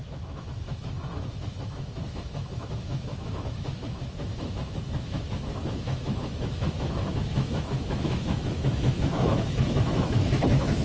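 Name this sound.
steam train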